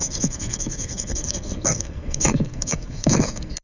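A small metal tool scraping birch bark to shave tinder for a fire: a run of quick light scrapes, then several sharper, louder strokes in the second half.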